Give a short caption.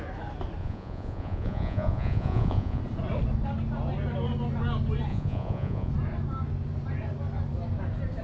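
Softball players and onlookers talking and calling out across the field.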